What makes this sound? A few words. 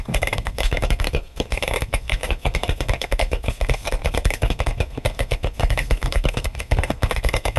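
mechanical keyboard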